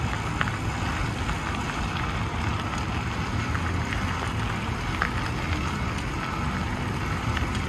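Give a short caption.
A noisy bicycle riding along a gravel path: a steady crunch and hiss of the tyres on gravel with small clicks from the bike, and wind rumbling on the microphone.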